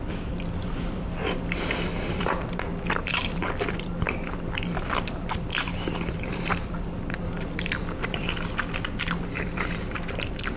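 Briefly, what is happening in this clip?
Close-miked open-mouth chewing of fettuccine alfredo: wet lip smacks and mouth clicks at irregular intervals, the ASMR smacking sound.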